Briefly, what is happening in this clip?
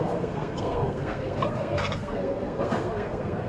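Busy restaurant kitchen and dining-room hubbub: background chatter of voices with ceramic plates and dishes clinking now and then on a marble pass.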